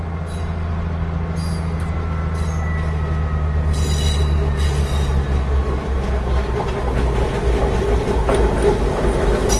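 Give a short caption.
A diesel locomotive pulling passenger coaches approaches and passes close by, its engine running and growing louder.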